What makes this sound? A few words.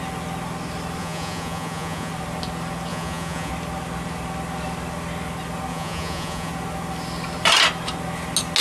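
stovepipe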